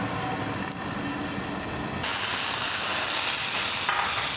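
Seared steak and oil sizzling in a very hot cast iron skillet: a muffled steady hiss that turns into a louder, sharper sizzle about two seconds in, as the glass lid comes off.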